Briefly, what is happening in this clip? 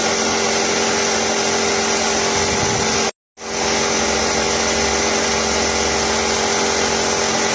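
Steady drone of a running machine: a hum of many even tones over a broad hiss.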